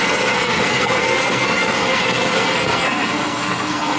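Chicken wings deep-frying in a pot of hot oil: a steady, dense sizzle that gets a little quieter about three seconds in.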